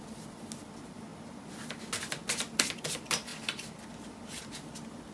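Tarot cards being shuffled by hand: a short burst of crisp card clicks in the middle, with near silence either side.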